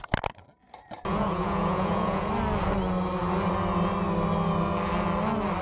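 DJI Phantom quadcopter's motors and propellers buzzing steadily, heard from the camera mounted on it. Near the start the buzz breaks up into a few sharp knocks and drops out, then comes back and holds steady from about a second in.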